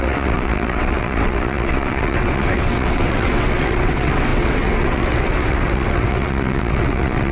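River passenger boat's engines running steadily under way, a continuous low drone mixed with rushing water from the wake.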